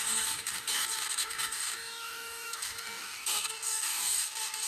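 Dremel rotary tool whining at high speed, grinding rust out of the Allen-head sockets of rusty brake caliper bolts. The grinding is heaviest for the first two seconds, eases off, and picks up again about three and a half seconds in.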